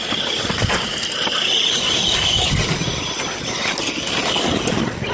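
Radio-controlled scale truck driving over gravel and onto a wooden ramp: a high electric motor-and-gear whine that swells about one and a half seconds in, with crunching tyres and scattered light knocks.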